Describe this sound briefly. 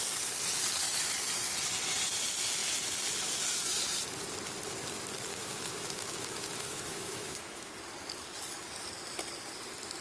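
Beef burger patties sizzling in a small frying pan on a gas canister stove: a steady frying hiss that jumps louder and quieter in abrupt steps several times.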